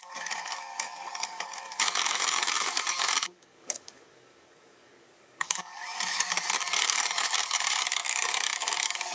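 Electric hand mixer running, its beaters whipping butter with cocoa powder in a glass bowl. It runs twice, for about three and four seconds, with a short pause between, and cuts off suddenly near the end.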